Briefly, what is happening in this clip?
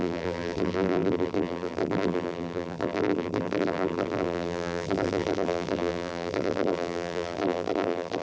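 Aerial fireworks display.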